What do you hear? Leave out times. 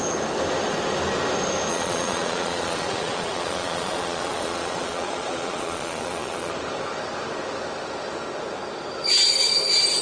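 A train rolling on the tracks, a steady rumble that slowly fades, with faint wheel squeals now and then.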